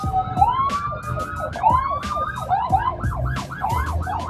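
Ambulance siren: its slow wail gives way to rising sweeps that quicken into a fast yelp, about three a second by the second half.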